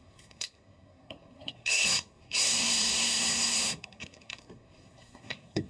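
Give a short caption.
Power drill running in short runs, driving screws into the wooden parts of a home-made rigid heddle loom.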